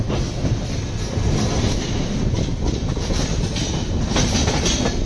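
Double-decker express train running on the rails, heard at an open coach door: a steady rumble of wheels on track, with a few sharp clicks near the end.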